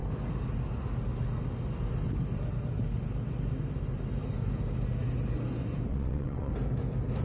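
Steady low drone of a moored fishing trawler's engine running at idle.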